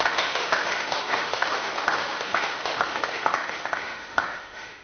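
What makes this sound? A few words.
applause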